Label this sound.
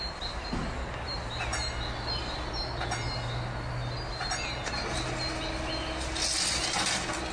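birds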